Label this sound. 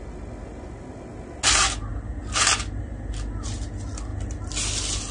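aluminium foil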